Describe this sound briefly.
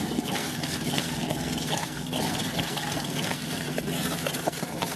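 Yanmar 2YM15 two-cylinder marine diesel running, its wet exhaust spurting cooling water out of the hull outlet with a steady splashing and gurgling.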